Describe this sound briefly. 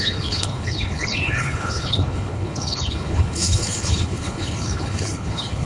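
Small birds chirping over and over: short, high chirps throughout, with a few longer calls, over a steady low outdoor rumble.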